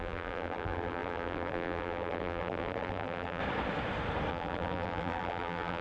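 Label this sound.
truck engine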